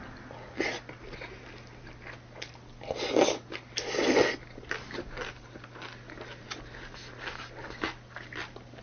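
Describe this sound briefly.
A person chewing food close to the microphone, mouthful after mouthful of rice and stir-fried eggplant, with small clicks of chopsticks against a plastic bento tray.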